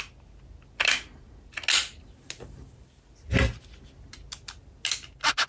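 Hard plastic parts of a 3D-printed gear train clicking and clacking as gears and housing pieces are handled and fitted, about half a dozen separate knocks, the loudest about two seconds in. Near the end a Bosch cordless screwdriver gives a short buzz as it drives a screw, followed by a dull knock.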